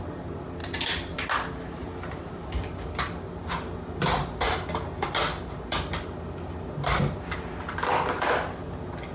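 Small hard objects clicking and knocking as they are handled, picked up and set down while someone rummages through them, about fifteen irregular taps. The loudest come as pairs about a second in and again near the end.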